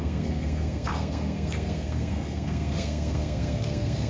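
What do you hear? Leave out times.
Cats eating food from bowls: small, faint clicks and smacks of chewing.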